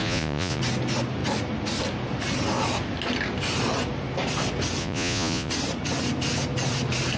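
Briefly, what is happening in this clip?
Aerosol spray-paint can hissing in many short, irregular bursts as a coat of paint is sprayed on.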